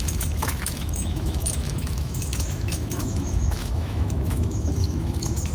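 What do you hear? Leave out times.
Outdoor street ambience.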